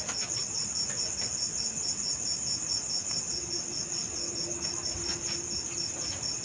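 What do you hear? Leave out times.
Crickets chirping in a steady, fast-pulsed high trill, faint, with a few soft ticks.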